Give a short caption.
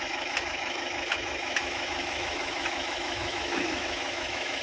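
Vehicle engine idling, heard from inside the coach cabin.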